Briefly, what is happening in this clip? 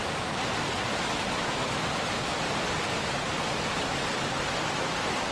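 Fast-flowing mountain stream rushing over rocks, a loud, steady wash of water noise.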